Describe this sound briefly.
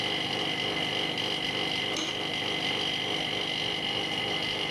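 Steady running hum of an LCD separator machine's vacuum pump, with a high, even whine on top that does not change.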